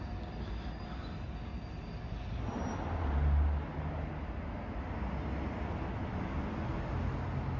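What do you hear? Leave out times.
Road traffic: a steady low engine hum.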